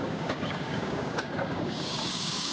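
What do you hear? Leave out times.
Train of hopper wagons hauled by a Peckett 0-4-0 industrial steam locomotive rolling past, wheels rumbling and clicking over the rail joints.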